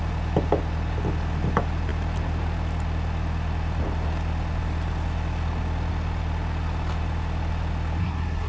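An engine idling steadily, a low even hum that drops away abruptly near the end. A few light knocks come over it as a magnet on a rope is handled at the canal edge.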